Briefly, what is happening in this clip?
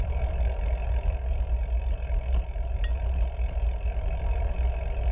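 Steady deep rumble and rushing of wind buffeting and road noise on a camera mounted on a moving bicycle, its tyres rolling over pavement.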